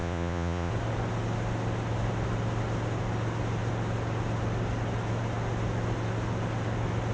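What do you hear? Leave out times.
Motorboat running steadily under way, a constant low engine drone over a steady hiss of water and wind.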